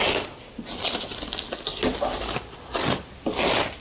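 White plastic packing wrap crinkling and rustling as it is pulled open and off a boxed unit, in several irregular bursts, the loudest near the end.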